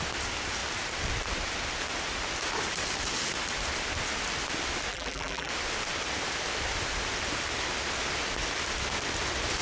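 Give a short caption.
Steady rain falling in woodland, an even hiss.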